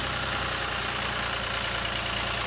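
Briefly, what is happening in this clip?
Vermeer LM42 cable plow's diesel engine running at a steady speed, with no change in pitch or loudness.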